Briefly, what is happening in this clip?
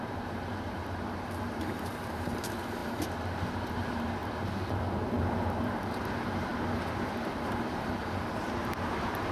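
Steady road noise of a car driving along: tyre rumble with a low, even engine hum.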